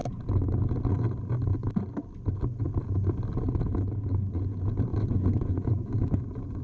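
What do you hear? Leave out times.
Wind buffeting a bike-mounted camera's microphone as a mountain bike rolls over dirt singletrack, with frequent clicks and rattles from the bike over bumps.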